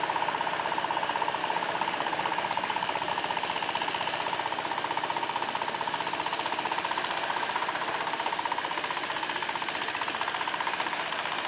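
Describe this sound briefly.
Single-cylinder diesel engine of a two-wheel hand tractor running under load with a steady, rapid clatter while its iron cage wheels drive through flooded rice-field mud.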